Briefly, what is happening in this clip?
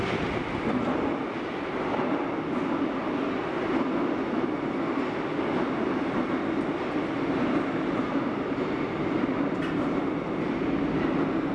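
Alstom AS2002 metro trains running through an underground station.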